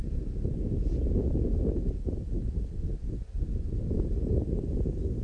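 Steady, loud low rumble of wind buffeting the action-camera microphone.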